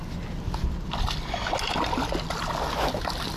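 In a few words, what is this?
kayak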